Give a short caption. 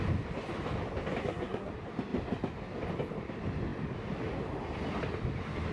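WAP7 electric locomotive honking one long continuous horn as it approaches on the adjacent track.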